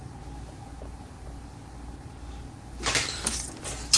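Steady low hum for about three seconds, then a quick flurry of sharp clicks and rustles from hands working the fly in a fly-tying vise as a stick-on eye is put on.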